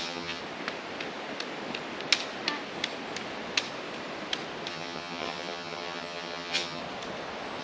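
Footsteps on a stony hill path going downhill: irregular sharp taps, two or three a second at first and sparser after about four seconds in, over a steady hiss.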